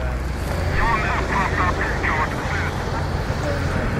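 A faint, thin, band-limited voice like radio chatter starts about a second in and lasts about two seconds, over a steady low rumble.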